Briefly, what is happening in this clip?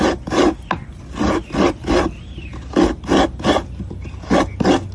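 A coconut half being scraped against the grating blade of a wooden coconut-grating stool, grating out the white flesh.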